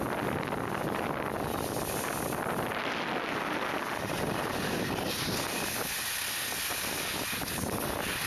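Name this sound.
skis on snow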